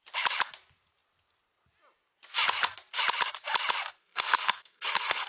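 Airsoft rifle firing short full-auto bursts of rapid clacks: one burst, then after a pause of about a second and a half, six more bursts in quick succession.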